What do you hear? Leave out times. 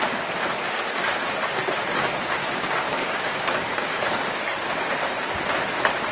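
Steady monsoon rain falling: an even hiss dotted with many small drop ticks, constant in level throughout.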